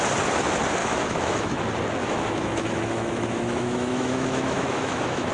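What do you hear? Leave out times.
Motorcycle under way, with heavy wind rushing over the microphone. The engine note climbs and drops back several times as the bike pulls through the gears.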